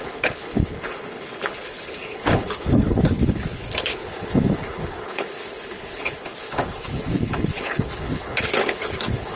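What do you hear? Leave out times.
Wind gusting on the microphone, with scattered light clicks and knocks from things handled on a camp table.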